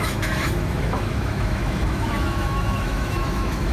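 A spoon and fork clinking and scraping against a plate a few times, mostly in the first second, over a steady low background rumble.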